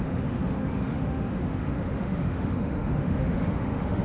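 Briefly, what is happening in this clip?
A steady low rumble with a faint hiss above it and no separate events.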